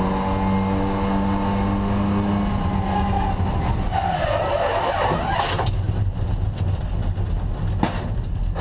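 Classic Mini race car's four-cylinder A-series engine heard onboard, running at steady high revs, then dropping away as the car gets out of shape. Tyres skid and scrub about four seconds in, a sharp knock comes near the six-second mark, and a couple more knocks follow as the car runs off the track. The sound sags just before the end.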